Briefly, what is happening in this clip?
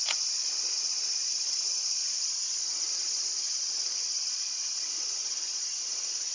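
Steady high-pitched insect chorus.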